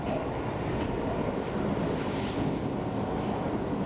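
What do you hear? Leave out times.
Seibu Railway electric train accelerating.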